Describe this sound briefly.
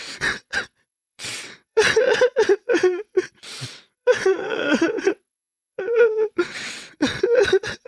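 A person crying, in sobbing, wailing bursts broken by gasps, with short silences between the bursts.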